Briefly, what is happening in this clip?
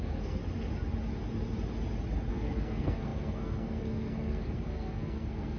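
Waterfront outdoor ambience: a steady low rumble.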